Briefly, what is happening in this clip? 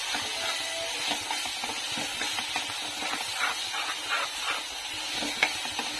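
Mashed roasted eggplant being stirred into frying onion-tomato masala in a steel pan: a steady sizzle under the scraping of a perforated metal spoon against the pan, with a few sharp knocks of the spoon on the pan now and then.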